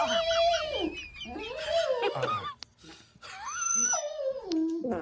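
A dog whining in three long, drawn-out calls that fall in pitch, with a short yip near the end.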